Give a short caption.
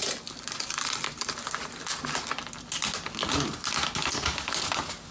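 Crinkly plastic snack bag being worked open: irregular crackling and rustling of the packaging.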